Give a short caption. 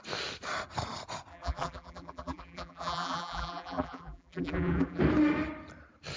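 A child making exaggerated snorting, huffing breath noises right against the microphone: a string of short, irregular breathy blasts.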